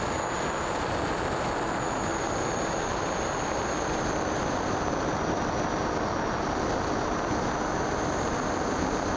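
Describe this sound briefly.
Skyhunter RC plane's electric pusher motor whining in flight, its pitch wavering up and down with the throttle, under a loud, steady rush of wind over the onboard camera.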